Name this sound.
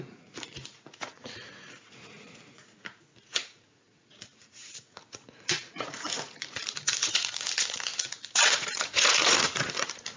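booster pack wrapper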